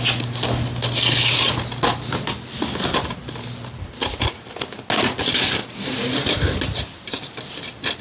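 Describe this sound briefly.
Plastic DVD case being handled and opened: scraping and rustling with scattered clicks.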